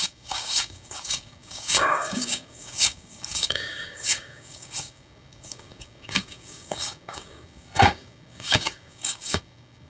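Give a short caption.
A Magic.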